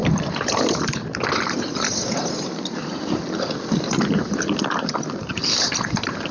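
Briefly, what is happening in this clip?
Mountain bike rolling fast down a rough dirt and rock singletrack: tyres crunching over loose stones and roots, with the bike rattling and clattering in a dense run of irregular knocks.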